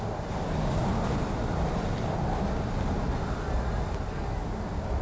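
MTR Kwun Tong Line Q-Train electric multiple unit running at speed, heard from inside the carriage as a steady low rumble of wheels, motors and running noise.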